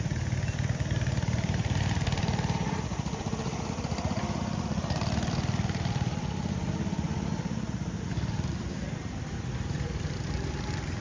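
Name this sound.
go-kart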